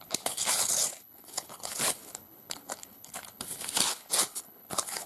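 Thin paper sticker packet being torn open by hand, crinkling and ripping in several short irregular bursts with brief pauses between.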